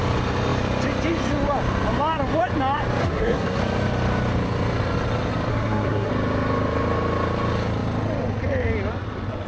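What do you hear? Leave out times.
ATV engine running steadily under way on a gravel trail.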